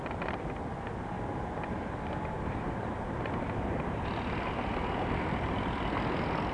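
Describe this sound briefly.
Road traffic and wind noise heard from a moving bicycle on a city street.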